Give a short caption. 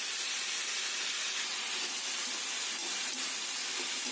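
Tomato masala sizzling in oil in a steel kadhai, with a metal slotted spoon scraping and clicking against the pan.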